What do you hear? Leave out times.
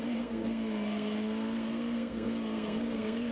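Ford Escort RS2000 Mk6's 16-valve four-cylinder engine under racing load, heard from inside the cabin.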